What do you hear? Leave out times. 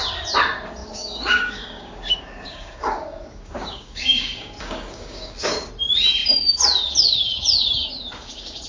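Rufous-collared sparrow (tico-tico) singing, its phrase of high, sliding, falling whistles repeated several times. A dog barks in the background.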